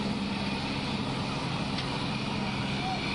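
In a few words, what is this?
boat engine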